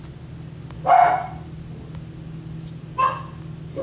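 A small dog barking twice: a short bark about a second in and a fainter one just after three seconds.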